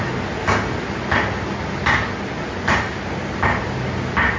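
A heavy Nivia ball bounced repeatedly up off the face of a new Deal Hub Sports 'Hulk' cricket bat, seven short sharp knocks about three-quarters of a second apart, to test the bat's stroke.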